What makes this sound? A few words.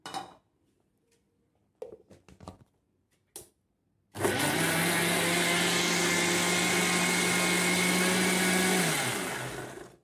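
mixer grinder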